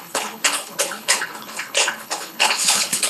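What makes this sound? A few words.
dog drinking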